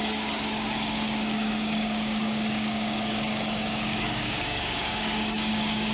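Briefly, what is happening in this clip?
Carpet-cleaning truckmount running: its 23.5-horsepower Kohler engine and vacuum blower make a loud, even drone with a steady hum.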